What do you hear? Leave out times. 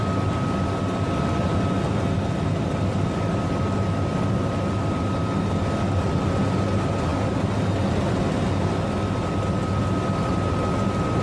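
AH-1Z Viper attack helicopter in flight, heard from inside the cockpit: the steady loud drone of its twin turboshaft engines and rotor, with a constant high whine over it.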